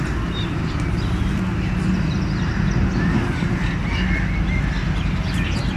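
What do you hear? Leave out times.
Outdoor background with a steady low rumble and scattered short bird calls.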